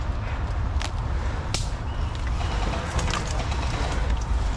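Steady low outdoor rumble with two sharp clicks or snaps, about a second in and just under two seconds in, and a few fainter ticks after.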